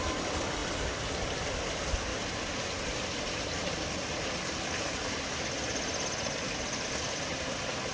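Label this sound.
model train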